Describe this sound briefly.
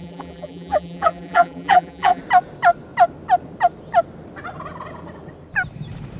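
Turkey yelping.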